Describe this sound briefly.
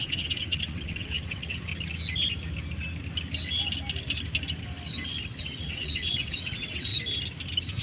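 Field ambience of small birds chirping and twittering over a steady high insect drone, with a low rumble underneath.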